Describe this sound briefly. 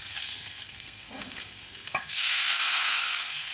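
Food sizzling in hot oil in an enamel pot, with a couple of light clicks from a spoon.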